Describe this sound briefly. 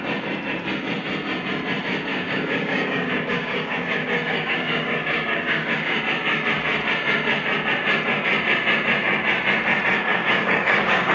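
Lionel Vision Line Niagara O-gauge model steam locomotive running under power, its onboard sound system giving a fast, steady steam chuff along with the rumble of wheels on three-rail track.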